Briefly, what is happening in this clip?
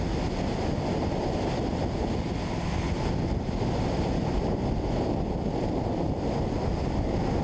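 Steady roar of wind buffeting an action camera's microphone on a vehicle moving at road speed.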